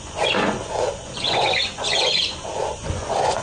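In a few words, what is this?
budgerigar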